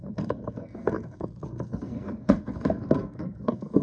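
Plastic wrestling action figures being handled against a toy wrestling ring: a run of quick taps, knocks and clatters, the loudest about two and a half and four seconds in.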